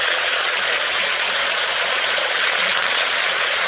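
Steady rushing of river water at a dam, heard on a field recording, with a few faint short low tones coming and going underneath.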